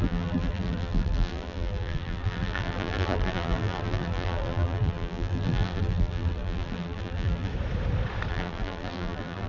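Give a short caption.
Wind rushing over the microphone of a skier's camera during a downhill run, a loud low rumble with the scrape of skis on snow showing through.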